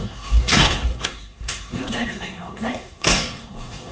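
Two sharp knocks of items being set down on a hard kitchen countertop, the first just under a second in and the second past three seconds, with a few lighter clicks between.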